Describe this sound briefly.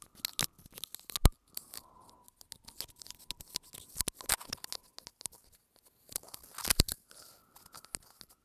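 Teeth nibbling and biting on a wired earbud microphone and its cord held right at the mouth. It comes through as close, irregular crackling clicks and crunches, with a few sharper, louder bites.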